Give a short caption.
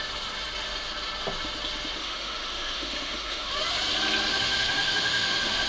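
Electric stand mixer running at low speed, its beater working creamed butter and sugar as eggs go in.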